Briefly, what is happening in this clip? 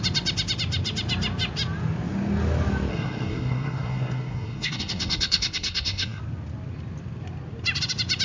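Caged green leafbird (cucak ijo) singing in four bouts of rapid, high repeated notes with short pauses between them, over a steady low rumble.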